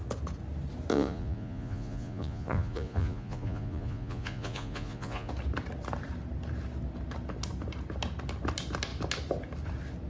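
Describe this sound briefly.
Wooden spoon mixing flour into thick cake batter in a glass bowl: a steady run of small irregular clicks and scrapes of the spoon against the glass, with a few louder knocks.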